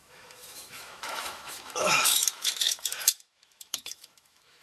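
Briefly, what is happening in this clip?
Metal tools and hands working at a Jeep transfer case shift linkage.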